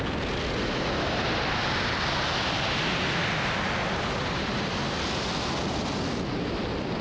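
Freefall wind rushing over the microphone of a skydiver's body-worn camera: a loud, steady rush of air with no change in pitch.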